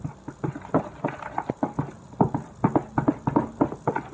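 A spoon stirring fluffy slime mixture (white glue, shaving foam, moisturiser and borax activator) in a bowl, making an irregular run of quick sticky clicks and taps against the bowl, several a second.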